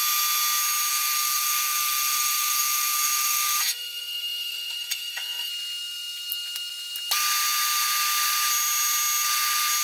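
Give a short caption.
Metal lathe turning an aluminium bar, cutting tool on the work: a steady whine of several high tones.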